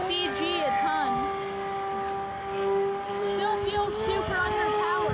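Electric motor and propeller of an FT Edge 540 RC foam plane in flight, a steady whine held at one pitch, with brief swoops in pitch.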